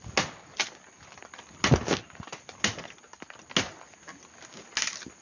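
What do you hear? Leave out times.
Footsteps through forest undergrowth.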